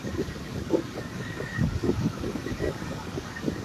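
Car driving at road speed, with an irregular low rumble of road and wind noise buffeting the microphone.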